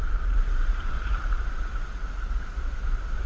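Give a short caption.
Steady low rumble of wind on the microphone over the wash of river water around a moving canoe, with a thin high tone held steady underneath.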